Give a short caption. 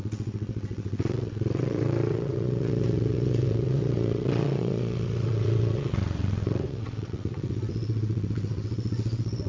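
Yamaha Aerox 155 scooter's single-cylinder engine running through an aftermarket HGM stainless exhaust with the silencer insert fitted, heard while riding.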